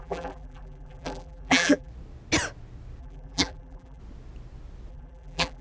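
A person with a cold coughing: about six separate coughs spread a second or so apart, the loudest near two seconds in and the last near the end.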